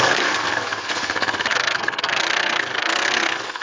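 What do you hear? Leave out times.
ATV engine running hard as the four-wheeler churns through deep mud, the revs rising and falling repeatedly.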